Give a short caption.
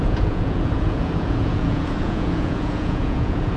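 Steady road traffic on a busy avenue: engines and tyre noise from passing vehicles.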